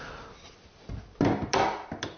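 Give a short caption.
Hammer blows: a single knock.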